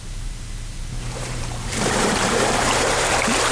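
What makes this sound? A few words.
ocean waves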